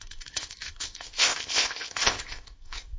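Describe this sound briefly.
A foil trading-card pack wrapper being torn open by hand: a few light ticks.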